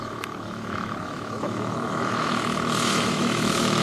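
Twin propeller engines of a large-scale RC Beechcraft 18 model running at low power as it lands and rolls out on grass, growing louder in the second half. A single sharp click early on.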